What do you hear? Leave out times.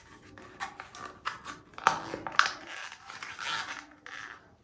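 Hands tearing open and handling a small face-mask sachet: irregular crinkling, tearing and rustling of the packaging, with scattered sharp clicks.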